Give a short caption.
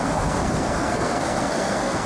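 Heavy ocean surf from a large storm swell: big waves breaking and whitewater washing in a steady, loud wash of noise.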